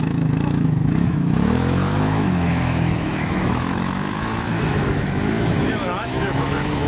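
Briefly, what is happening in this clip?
Engine of a Honda three-wheeler revving hard under load on a steep dirt hill climb, its pitch rising and falling several times as the throttle is worked.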